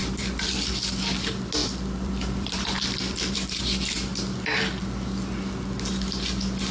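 Kitchen knife slicing between baby back ribs: light scraping clicks, with two sharper knocks about one and a half and four and a half seconds in.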